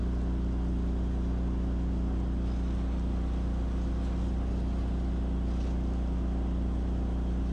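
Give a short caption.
Pressure washer's gas engine running steadily.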